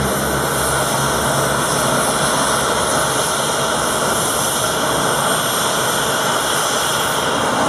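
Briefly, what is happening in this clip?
AgustaWestland AW139 helicopter starting up on the ground.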